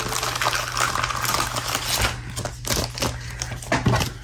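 A baseball trading card being handled and slipped into a plastic card sleeve: soft, irregular crinkling and scraping of thin plastic and card stock.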